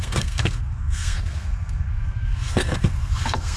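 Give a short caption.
Assorted clicks, knocks and rattles of camping gear being handled in the back of a car.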